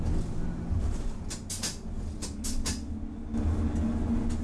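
Inside a 2012 Nova LFS city bus under way: steady engine and road rumble, with six short, sharp hissing sounds in quick succession in the middle, then a steady hum coming in after about three and a half seconds.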